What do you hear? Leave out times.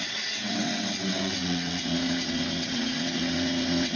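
Angle grinder grinding the tip of a small steel pry bar, its motor pitch dipping and recovering as the disc bites into the metal.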